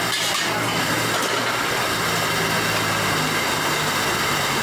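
Street traffic: a vehicle engine running steadily, with a low hum that fades out about four seconds in. A few sharp clatters come about half a second in, over a constant street hubbub.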